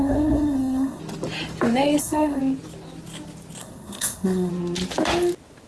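A woman humming a tune in a few short held notes, then near the end two sharp snips of scissors cutting a strip of plaster bandage, the second the loudest.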